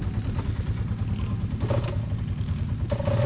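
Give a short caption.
Can-Am ATV engine pulling.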